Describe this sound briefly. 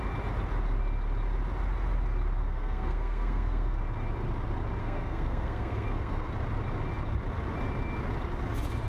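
Heavy diesel truck engine running while the bitrem backs up, with a reversing alarm beeping at an even pace throughout.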